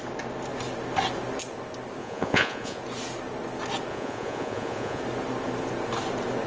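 Metal control knobs being pulled off a stereo receiver and set down on a wooden workbench: a few scattered light clicks and knocks, the loudest a little under two and a half seconds in, over a steady background hum.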